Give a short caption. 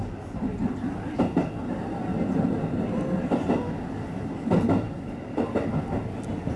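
A JR Nara Line electric train running along the track, heard from inside the front car. There is a steady low rumble of the wheels on the rails, with irregular clacks as the wheels pass over rail joints.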